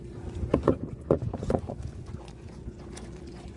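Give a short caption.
Fishermen working a net aboard a small fishing boat: clusters of sharp knocks and thuds over wind and water noise, with a steady low hum underneath.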